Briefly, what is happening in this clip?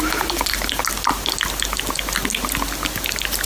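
Close-miked ASMR mouth sounds: a dense run of wet lip and tongue clicks and smacks, with a few faint low vocal murmurs now and then.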